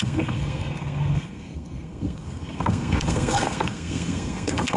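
Handling sounds of a baitcasting rod and reel in a kayak: a few sharp clicks and knocks, the loudest as a quick pair near the end. Under them a low steady hum cuts off about a second in.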